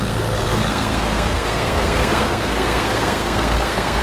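Water rushing and churning in the wake of a boat under way, with wind buffeting the microphone over a low steady rumble.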